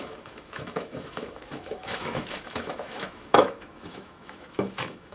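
Paper-padded mailing envelope rustling and crinkling as it is pulled open and rummaged through, its fibrous padding crumbling apart. A sharp knock about three and a half seconds in and a smaller one a second later.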